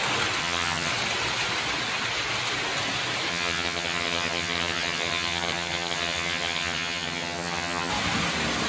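H0 model trains running on a layout's track, a steady rushing rolling noise of wheels and motors. A low hum joins near the end.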